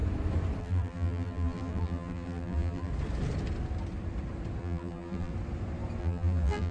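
Front-mounted diesel engine of a Hino AK intercity bus running hard, heard loud inside the cabin, with a horn sounding over it.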